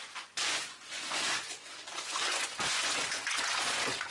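Plastic shopping bags and wrapping rustling and crinkling as groceries are rummaged through and lifted out, in irregular bursts with a sharper knock about three seconds in.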